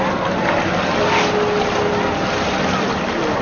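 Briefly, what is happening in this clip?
Seawater washing and lapping against breakwater boulders, a steady wash.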